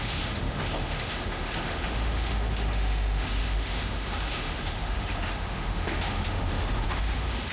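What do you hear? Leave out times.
Four sharp knocks and clunks of things being handled, spread across a low steady hum.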